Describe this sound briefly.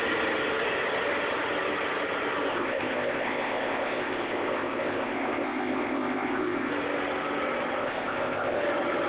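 Tractor engine running steadily while driving a boom-arm flail mower that is cutting a hedge: a continuous drone with a steady mid-pitched hum and a dense whirring of the cutter head.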